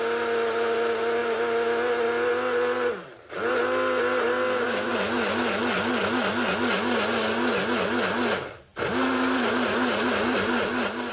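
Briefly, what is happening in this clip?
Electric blender grinding soaked mustard seeds and green chillies into paste.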